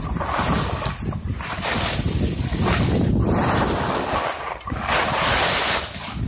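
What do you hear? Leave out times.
Wind rushing over the microphone of a skier going downhill, mixed with skis hissing and scraping on packed snow.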